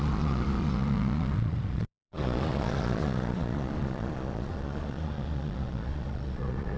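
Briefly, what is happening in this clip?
Steady street traffic noise: vehicle engines running and passing in a continuous rumble.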